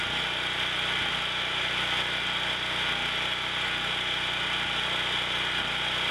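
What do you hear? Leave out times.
Generator engine, a 9 HP Briggs & Stratton Vanguard overhead-valve engine, running steadily at constant speed.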